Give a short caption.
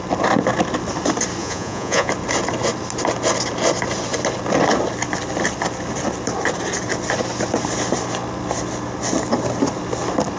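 A cat scratching and pawing at a cardboard printer box and the paper packing inside it: faint, irregular scrapes, taps and crinkles.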